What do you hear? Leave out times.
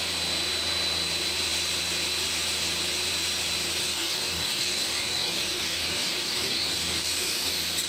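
Table saw running steadily with a high whine, crosscutting a small hardwood block to length on a sled.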